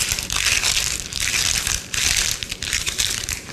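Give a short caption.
Parchment paper crinkling in quick, irregular crackles as it is rolled tightly around a log of compound butter and twisted into a tube.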